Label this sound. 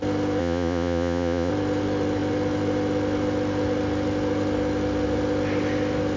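electric hum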